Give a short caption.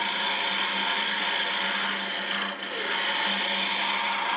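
A hand chisel scraping and cutting a spiral groove into a wooden lathe spindle. The cutting is continuous.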